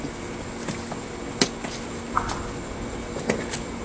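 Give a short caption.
Sparse small clicks and taps, about seven spread irregularly.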